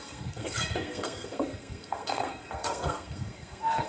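Flat steel spatula scraping and knocking against a wok in a run of short strokes as fried diced potatoes are scooped out, with the hot oil sizzling underneath.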